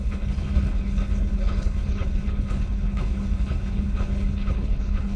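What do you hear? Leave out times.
Vehicle engine idling: a steady low rumble with a constant hum, heard from inside a car waiting in slow traffic.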